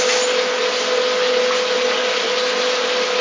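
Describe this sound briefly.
A steady hum with a constant mid-pitched tone.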